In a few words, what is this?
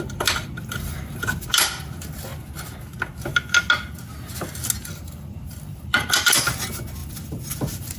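car suspension parts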